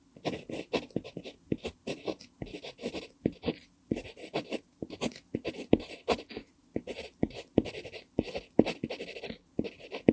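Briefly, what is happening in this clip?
Pentel PG5 mechanical pencil writing Korean characters on lined paper.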